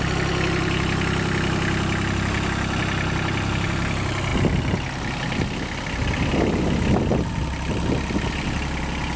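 Kubota 1600 mini tractor's diesel engine running at a steady idle, turning uneven about halfway through as the tractor is driven up the loading ramps onto a flatbed truck.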